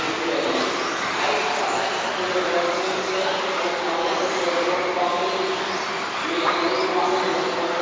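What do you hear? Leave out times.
Several 4WD off-road RC buggies racing on an indoor track, their electric motors whining up and down in short rising and falling sweeps as they accelerate and brake. The whines sound over a steady hall-wide din.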